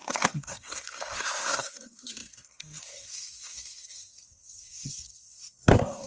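Crinkle-cut paper shred packing filler rustling and crinkling as a hand pulls it out of a small cardboard box. One sharp knock near the end.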